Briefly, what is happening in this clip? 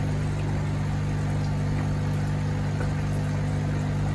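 Aquarium air pump humming steadily, with faint bubbling from the aerated tank.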